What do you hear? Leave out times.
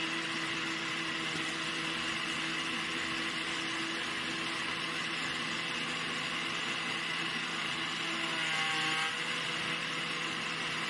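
NewFeiMall Cassius 300 W countertop blender running steadily, its motor whining as the blades chop solid chunks in the glass jug.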